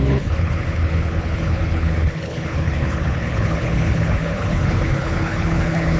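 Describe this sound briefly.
Volvo EC220DL crawler excavator's diesel engine running at a steady pitch while the boom and bucket are worked, with a few sharp metallic clanks.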